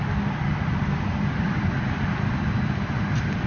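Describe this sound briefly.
DC fast charger humming steadily while it charges a car.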